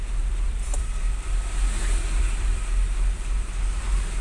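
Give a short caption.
Steady low engine rumble of a stopped vehicle idling, heard from inside its cab, with faint street noise and a few light clicks.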